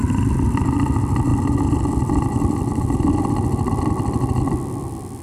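Dark ambient drone: a dense, low rumble with faint steady high tones above it, fading down over the last second.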